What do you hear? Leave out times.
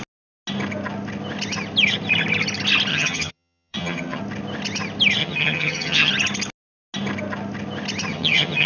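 Budgerigars chattering, with high chirps and squawks.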